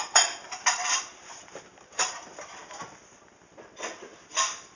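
A few short rustling, clattering noises without a clear pitch: one near the start, one about a second in, one a little over two seconds in, and two around four seconds in.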